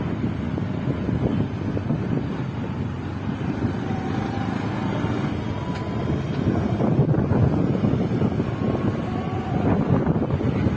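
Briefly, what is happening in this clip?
Wind rushing over the microphone on a moving motorbike, over a steady rumble of road traffic.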